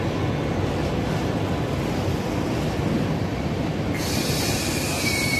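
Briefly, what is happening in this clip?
Deutsche Bahn Intercity coaches rolling along a curved platform track, with a steady low rumble.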